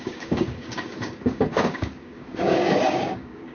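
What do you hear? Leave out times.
Cardboard gift box and its paper contents being handled: scattered rustling, scraping and light knocks.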